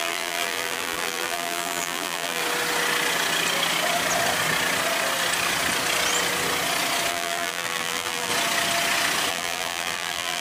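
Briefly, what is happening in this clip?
Distant diesel locomotive hauling a passenger train as it approaches slowly, heard as a faint steady rumble and hiss.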